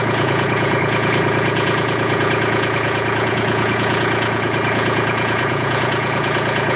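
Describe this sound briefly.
Kubota L2501 compact tractor's three-cylinder diesel engine idling steadily.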